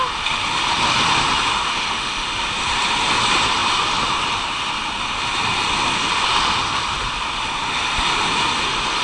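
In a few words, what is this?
waves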